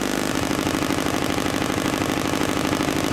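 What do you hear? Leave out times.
Engine of a 1955 Bucyrus-Erie 15B cable shovel being cranked by its starter.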